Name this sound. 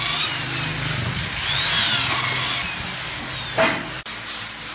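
mallet and chisel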